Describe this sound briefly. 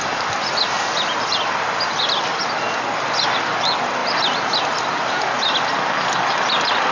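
Meltwater dripping from thawing icicles: quick, irregular high plinks over a steady hiss.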